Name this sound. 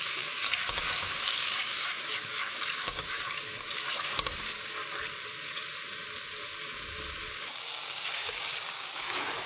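frying pan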